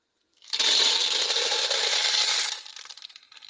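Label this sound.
clam shells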